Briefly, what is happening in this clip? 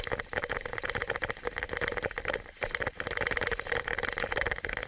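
Specialized downhill mountain bike ridden fast down a rough dirt trail: a constant rattle of many small knocks and clicks as the bike runs over bumps, over a steady rushing noise.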